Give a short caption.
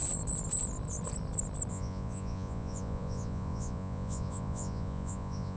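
Blue tit nestlings begging in a nest box.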